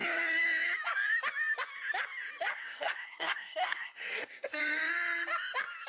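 Loud, high-pitched human laughter: a held cry, then a rapid run of short bursts about three a second, then another held cry.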